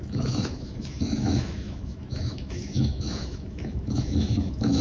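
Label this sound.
dog breathing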